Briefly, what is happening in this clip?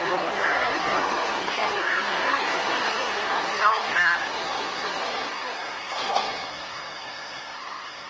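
Taiwan Railways EMU700 electric multiple unit pulling out of a station and running past along the platform.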